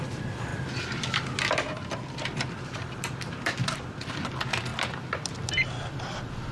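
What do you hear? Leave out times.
Scattered plastic clicks and taps as a CD is handled and loaded into a laptop.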